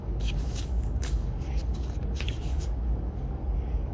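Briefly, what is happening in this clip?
Hands handling MacBook Pro packaging and accessories: scattered small clicks, taps and rustles.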